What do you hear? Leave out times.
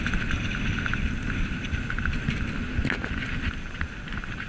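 Mountain bike descending a dirt singletrack: tyres rolling over the dirt and the bike rattling over bumps, with wind on the microphone.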